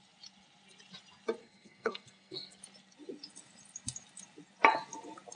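Garlic cloves in olive oil heating in a pan, with scattered small pops and ticks as the oil begins to bubble. Two louder short bursts of noise come near the end.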